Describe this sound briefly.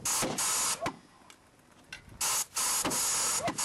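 Model pulsejet engine sputtering as it is started: it fires in several loud, ragged bursts and dies away between them.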